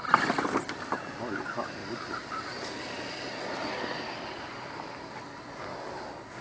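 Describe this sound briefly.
Axial RC rock crawler's small electric motor whirring faintly as the truck crawls slowly over a wooden ramp track.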